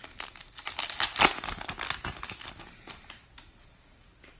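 The wrapper of a 2017 Topps Holiday baseball card pack crinkling and tearing as it is pulled open by hand, loudest about one and a half seconds in. The crinkling dies away after about three seconds.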